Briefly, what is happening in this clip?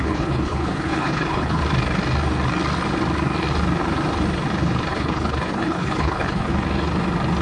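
Large twin-engine rescue helicopter hovering low, its rotor and turbine noise steady throughout.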